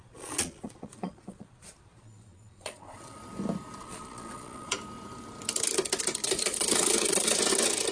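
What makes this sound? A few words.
wood lathe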